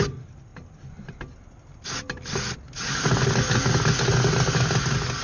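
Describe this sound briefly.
Cordless drill turning a fastener through a long socket extension: a short blip of the trigger, two brief bursts.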